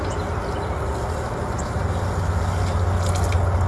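Steady low hum and hiss of background noise, with a few faint light clicks.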